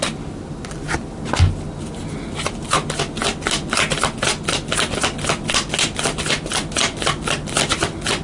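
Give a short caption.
Tarot deck being shuffled by hand overhand: runs of quick soft card flicks as small packets fall from one hand onto the deck in the other, broken by a few short pauses and a few stronger single taps.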